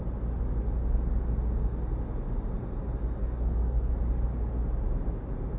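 Steady low hum and rumble of a background ambience bed, a laboratory machinery drone, with no distinct events.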